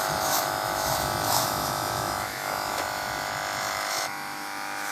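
Electric hair clippers buzzing steadily as they cut a child's hair, getting a little quieter about four seconds in.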